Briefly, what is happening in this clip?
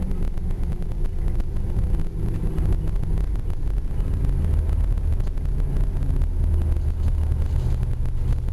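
Inside a Gillig transit bus under way with its HVAC off: the engine and drivetrain run with steady road rumble, heavy in the low end.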